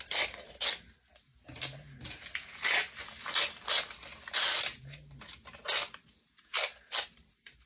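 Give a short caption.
Magazine pages being torn by hand into small pieces.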